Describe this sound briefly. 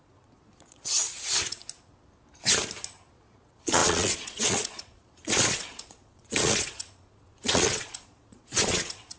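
A dog sneezing over and over.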